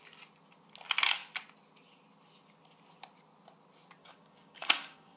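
Plastic clicks and rattles of a Nerf Sharpfire blaster being handled and fitted together into its rifle form, with a short scraping rustle about a second in and one sharp click about four and a half seconds in.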